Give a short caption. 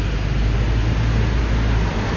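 A motor vehicle passing on a road.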